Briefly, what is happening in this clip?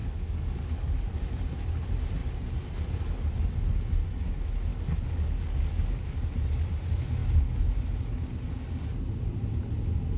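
Steady low rumble of a car driving on a rain-soaked highway, heard from inside the cabin, with rain hitting the windshield.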